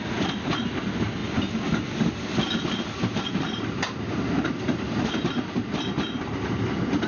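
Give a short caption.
R46 subway train pulling into the station past the platform, its wheels rumbling and clattering over the rail joints.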